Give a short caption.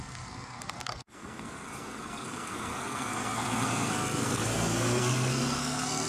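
1929 Oakland American 6's six-cylinder engine running as the car drives off at low speed.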